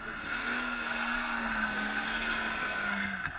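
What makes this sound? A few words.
4x4 engine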